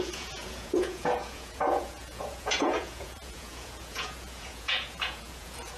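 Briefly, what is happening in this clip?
Irregular metal clanks, clinks and short scrapes as a Chrysler 727 automatic transmission on a jack is wiggled and pushed into line with the bellhousing dowels of a Mopar 360 engine.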